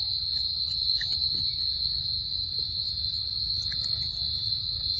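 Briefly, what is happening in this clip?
Steady, high-pitched chorus of insects chirring without a break, with a few faint clicks and a low rumble underneath.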